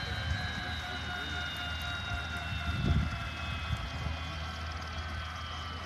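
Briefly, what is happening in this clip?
Bell UH-1D Huey winding down on the ground after shutdown: its turbine whine falls slowly and steadily in pitch while the slowing main rotor keeps up a low rumble.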